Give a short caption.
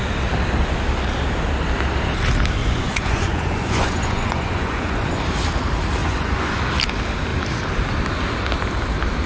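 Wind buffeting the microphone over a steady hiss of rain, with two brief rustling swishes and occasional sharp ticks.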